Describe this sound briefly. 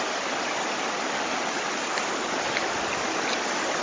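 Shallow mountain river rushing and splashing over rocks and riffles.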